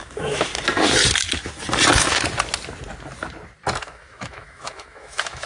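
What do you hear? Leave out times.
Plastic glove compartment being handled and worked loose from a car dashboard.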